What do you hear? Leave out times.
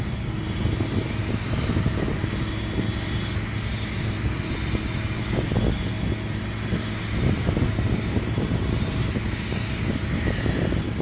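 Aircraft engine running steadily: an even drone with a constant low hum.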